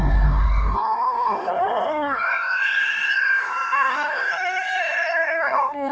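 Tabby cat meowing in long, drawn-out yowls, held steady for a few seconds and rising in pitch near the end. A loud low rumble runs under the first second.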